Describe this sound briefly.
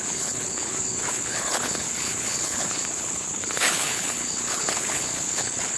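Steady high-pitched trill of insects, with scattered scrapes and clicks of a small hand tool digging in soil around sweet potatoes.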